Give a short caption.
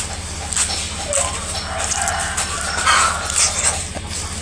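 Close-up eating sounds of a man eating chicken curry and rice by hand: chewing and mouth clicks over a steady low hum.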